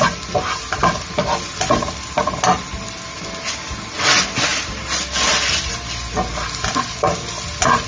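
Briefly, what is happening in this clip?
Sliced shallots frying in oil in a nonstick pan, stirred with a spatula: a soft sizzle under repeated sharp taps and scrapes of the spatula against the pan.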